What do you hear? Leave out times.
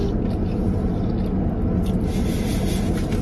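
Steady low rumble inside a car cabin, with a few brief high-pitched squeaks.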